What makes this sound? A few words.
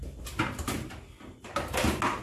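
kettle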